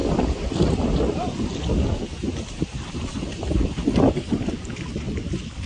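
Wind buffeting the microphone, a gusty low rumble that rises and falls throughout.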